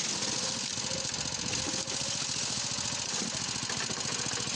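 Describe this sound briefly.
Small single-cylinder engine of a mobile concrete block-making machine running steadily, with the machine's clatter and rattle.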